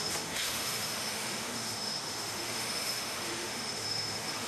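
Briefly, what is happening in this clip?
Bagless upright vacuum cleaner running steadily on a rug, with a high whine from its motor. Now and then a sharp click comes as grit and debris are sucked up into its clear bin.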